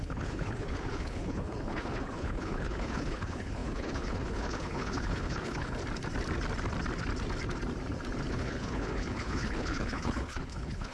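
Wind buffeting the camera microphone and knobby mountain-bike tyres rolling fast over dry, loose dirt, with many small rattles from the bike over bumps.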